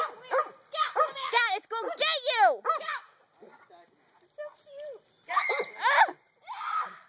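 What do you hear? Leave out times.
Dogs barking at a cornered skunk in repeated short, high-pitched barks, mixed with excited human shouting.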